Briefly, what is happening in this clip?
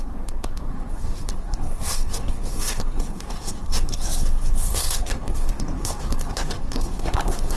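A paper envelope being torn open and handled: irregular tearing and crinkling of paper.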